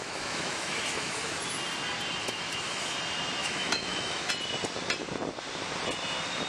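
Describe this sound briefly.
Steady road traffic noise, with scattered clicks and knocks and, at times, a thin high steady tone.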